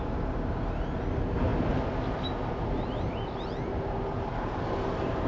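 Truck engine running steadily with a deep rumble, a few faint high chirps over it around the middle.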